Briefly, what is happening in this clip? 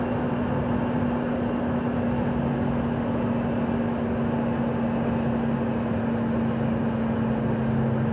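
Scania 164L 580's V8 diesel engine running steadily, heard from inside the cab on a downhill run, its pitch slowly falling over the stretch.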